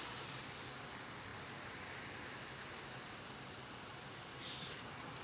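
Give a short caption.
Diesel city buses pulling out and passing one after another, engines running.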